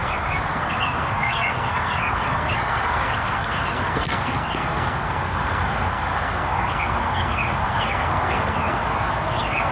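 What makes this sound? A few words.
football kick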